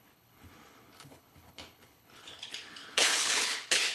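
Packing tape pulled off its roll with a loud rasping rip lasting under a second, about three seconds in, after a few faint handling clicks.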